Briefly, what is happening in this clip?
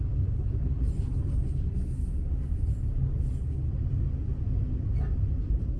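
Steady low rumble of a JR West KiHa 47 diesel railcar, heard from inside the passenger cabin while the train is running, with scattered light clicks over it.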